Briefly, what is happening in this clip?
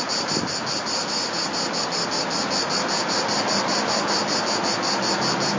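A cicada singing a fast, even train of pulses, which the uploader thinks may be Cicada orni. Behind it runs a steady rush of background noise.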